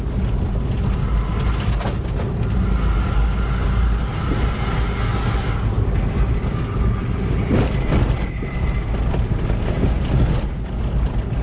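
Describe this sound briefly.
A vehicle on the move: steady engine, road and wind noise.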